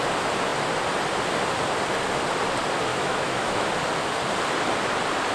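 River rapids rushing with a steady, even sound of white water pouring over rocks.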